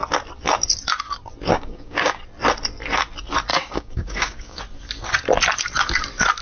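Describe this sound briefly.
Close-miked crunching and chewing of ice and pomegranate seeds: a dense run of sharp cracks, with no pause.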